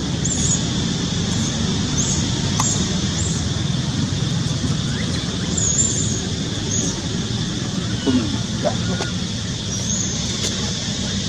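Steady outdoor background hum with faint, short high chirps and a few thin squeaks scattered through it.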